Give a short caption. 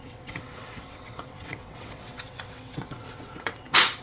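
Irregular clicks, taps and knocks of a Fluke 12 multimeter being put back together by hand, its circuit board and plastic case parts handled and fitted together.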